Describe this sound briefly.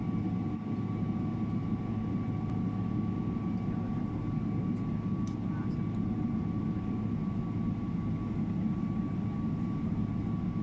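Boeing 777-300ER's GE90-115B turbofans heard from inside the cabin: a steady hum with a faint whine.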